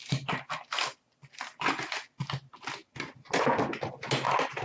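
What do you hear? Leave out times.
A cardboard hobby box of hockey cards being opened and its foil-wrapped packs handled: irregular rustling, crinkling and scraping of cardboard and pack wrappers as the packs are pulled out and stacked.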